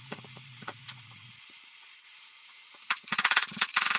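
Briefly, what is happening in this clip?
Hand tools working on metal under a truck: scattered sharp clicks and clinks.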